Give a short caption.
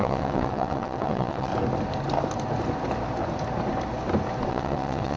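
Safari game-drive vehicle's engine running as it drives slowly off-road through bush, with a steady low rumble and a constant whine. Scattered knocks and rattles come from the vehicle jolting over rough ground.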